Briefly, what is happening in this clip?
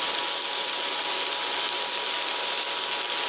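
Sliced onions, green onions and cherry tomatoes sizzling in hot oil in a wok, a steady even hiss.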